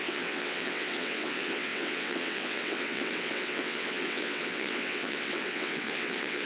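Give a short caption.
A crowd applauding steadily without a break.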